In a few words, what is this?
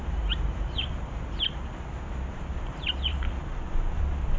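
birds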